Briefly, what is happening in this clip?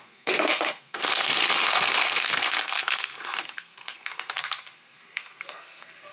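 Plastic food container being handled, with a few sharp plastic knocks as its lid comes off.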